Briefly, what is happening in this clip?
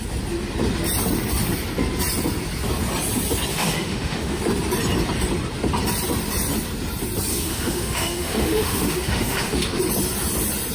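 Open-top cars of a ballast train rolling past, a steady low rumble of wheels on rail with scattered clanks and knocks and brief wheel squeal.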